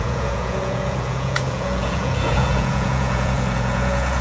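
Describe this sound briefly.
Long-reach excavator's diesel engine running steadily, its note swelling and easing as the hydraulic boom and bucket move.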